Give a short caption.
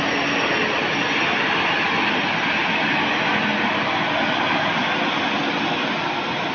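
Hino truck's diesel engine running as the truck crawls around a tight hairpin bend.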